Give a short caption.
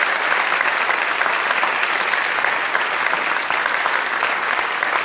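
Audience applauding.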